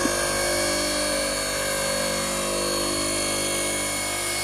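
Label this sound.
briquette press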